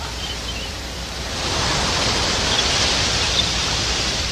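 Steady hiss-like noise that swells about one and a half seconds in and eases slightly near the end.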